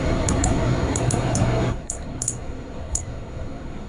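Computer mouse clicks, about a dozen scattered irregularly, over a steady hiss and low electrical hum from the recording setup. The hiss is louder for about the first two seconds, then drops.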